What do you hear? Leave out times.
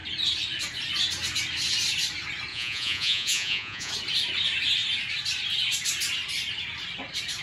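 Aviary birds chirping and chattering in a dense, continuous chorus of high twitters.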